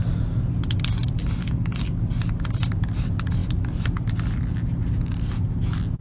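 Aerosol can of chrome spray paint hissing in many short bursts as paint is sprayed onto a masked wheel rim.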